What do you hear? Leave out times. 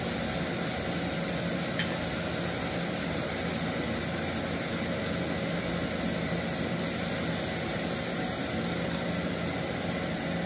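Horumon (offal) sizzling steadily on a hot flat-top griddle, the sizzle rising as the pieces are tipped onto the plate. A few sharp clicks of the cooking utensils on the griddle.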